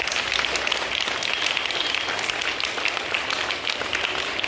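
Audience applauding: many hands clapping steadily, a dense patter of claps.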